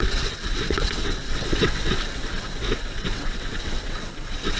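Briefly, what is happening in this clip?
Mountain bike riding fast over a rough, muddy, leaf-covered woodland track: a steady low rumble of tyres and wind on the microphone, broken by frequent sharp rattles and knocks from the bike over bumps.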